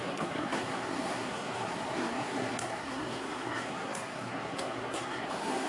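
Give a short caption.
Steady mechanical hum, like a kitchen's ventilation or refrigeration, with scattered light clicks and taps of kitchen scissors and a knife on a plastic cutting board as fish fins are trimmed.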